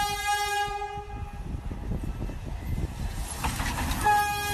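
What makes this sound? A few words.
train horn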